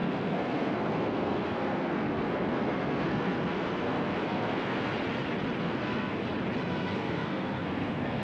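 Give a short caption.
A loud, steady rumbling noise with no clear rhythm, holding an even level throughout.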